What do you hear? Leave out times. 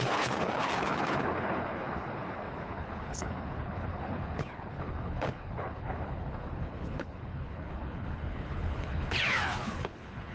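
Blast of a very large explosion, about 100 tonnes of explosive.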